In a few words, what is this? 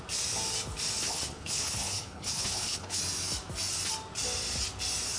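spray paint can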